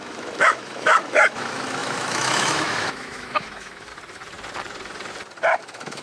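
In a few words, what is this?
dog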